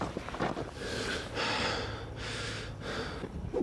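A man breathing out hard in two hissing breaths, with a few short soft knocks around them.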